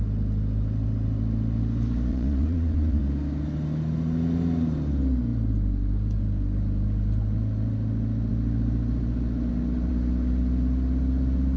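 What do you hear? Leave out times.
Engine of the vehicle being driven, heard from inside the cabin, its pitch rising and falling with throttle and gear changes on a winding road.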